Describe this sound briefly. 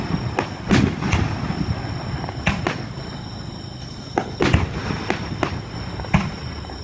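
Aerial fireworks at close range: shells bursting in many sharp reports over a rumbling, crackling background.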